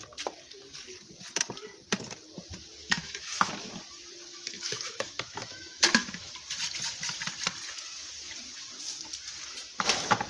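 Hands swishing and rubbing soaked raw groundnuts in water in a glass bowl, washing them before blending, with splashes and sharp clicks of nuts against the glass. A blender jar is handled near the bowl, and a short rush of splashing comes just after ten seconds.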